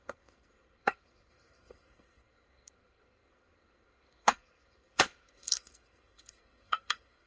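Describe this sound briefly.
Hatchet splitting wood on a chopping block: about ten sharp, irregularly spaced chops.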